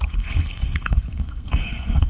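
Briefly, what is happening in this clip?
Scuba regulator breathing heard underwater.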